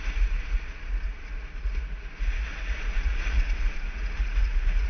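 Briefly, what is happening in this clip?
Downhill mountain bike rattling over a rocky trail, with wind rushing over a helmet-mounted camera's microphone.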